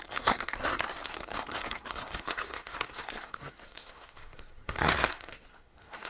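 Plastic packaging of Buldak Bokkeum-myeon instant noodles crinkling as it is handled and torn open to get at the sauce sachet, with a louder rustle about four and a half seconds in.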